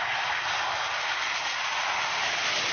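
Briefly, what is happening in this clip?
Two F/A-18 Hornet fighter jets with their twin F404 turbofans in afterburner on a take-off run and climb-out, a loud, steady rushing jet noise. The noise sweeps up and down in pitch as the jets pass by and climb away.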